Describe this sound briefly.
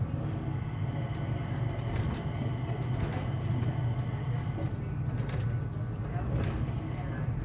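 Cabin noise of the Changi Airport Skytrain, a rubber-tyred automated people mover, running along its guideway: a steady low hum with a thin high whine on top.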